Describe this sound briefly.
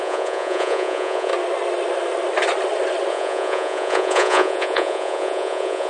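Diesel engine of earthmoving machinery running steadily, heard thin with no low rumble.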